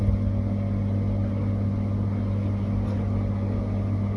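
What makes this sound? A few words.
hum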